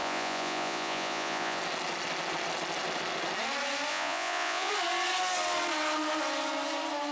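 Two drag-racing motorcycles running at the starting line, then launching about halfway through, their engine pitch climbing hard with two quick drops at the gear changes as they accelerate away down the strip.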